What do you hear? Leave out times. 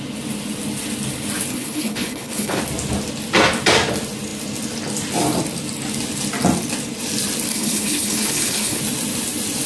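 Butter melting and sizzling in a hot saucepan.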